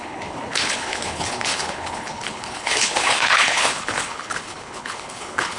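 Plastic shrink-wrap on a Blu-ray case crinkling and crackling as it is picked at and pulled, in irregular scratchy rustles that are loudest about three seconds in. The wrap sits very tight and is hard to get off.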